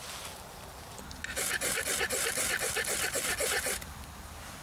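Rapid scraping strokes, about five a second, starting about one and a half seconds in and stopping after about two and a half seconds, while a fire is being lit in a tinder bundle.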